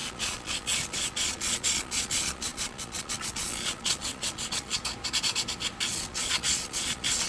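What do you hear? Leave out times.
Sandpaper rubbing by hand inside the wheel-arch opening of a plastic scale-model truck body: faint, quick scratchy strokes.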